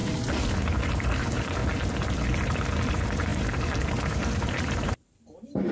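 Sukiyaki broth simmering in a frying pan, a steady bubbling hiss that cuts off suddenly about four and a half seconds in, with a short knock near the end.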